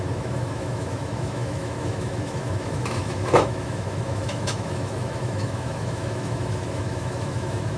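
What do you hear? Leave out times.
Kitchen range hood fan running with a steady hum.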